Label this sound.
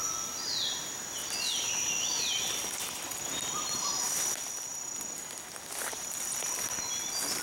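footsteps in leaves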